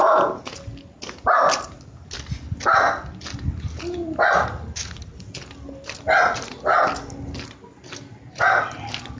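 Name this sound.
dog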